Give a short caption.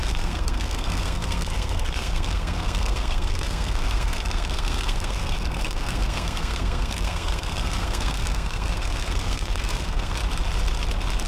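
Rain pattering steadily on the windshield and roof of a moving 2010 Toyota Camry, heard from inside the cabin over a low rumble of tyres on the wet highway.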